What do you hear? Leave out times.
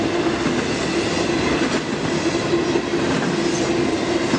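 Railroad cars of a long train rolling steadily past, with a continuous wheel-on-rail rumble and clickety-clack.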